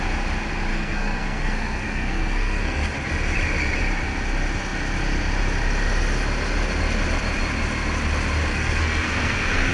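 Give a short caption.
Go-kart engine running at speed, heard from onboard the kart with wind and track noise, its pitch rising and falling slightly as the driver works the throttle.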